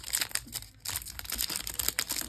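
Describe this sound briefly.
Foil wrapper of a Topps 2022 Series 1 baseball card pack crinkling and crackling as the hands pull it open along its crimped seam.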